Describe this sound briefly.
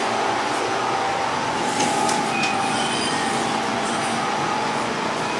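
Inside a New York City Subway R46 car running in the tunnel: a steady noise of the wheels and running gear with a constant hum.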